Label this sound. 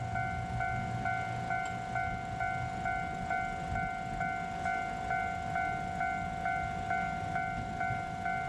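train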